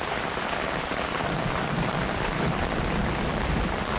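Heavy rain pouring onto a river's surface, a dense, even hiss of drops striking the water. From about one and a half seconds in, a low rumble builds under it and the whole sound grows a little louder.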